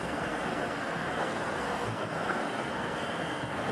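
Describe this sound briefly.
Wind buffeting the microphone over the steady wash of the open sea, with no distinct engine or voice standing out.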